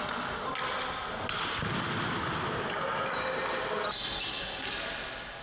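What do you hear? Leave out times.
Ball hockey play: irregular sharp clacks of sticks and ball striking the concrete floor, with players' shouts, all echoing in a large arena.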